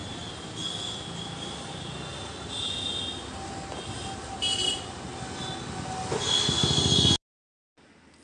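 Steady road traffic noise with a few short high tones. It swells near the end, then cuts off suddenly.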